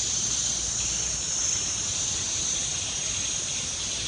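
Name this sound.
insects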